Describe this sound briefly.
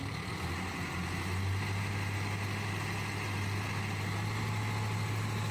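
Diesel engine of an 8-ton Voltas forklift running steadily.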